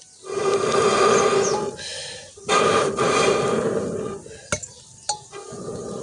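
Breath blown through a metal blowpipe into the logs of a wood-fired clay stove to fan the fire: three long breathy blasts of about a second and a half each, each carrying a steady low tone from the pipe. A single sharp click falls between the second and third blasts.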